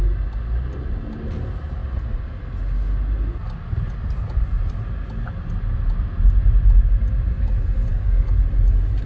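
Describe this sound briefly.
A car driving slowly, heard from inside the cabin: a steady low rumble of engine and road noise.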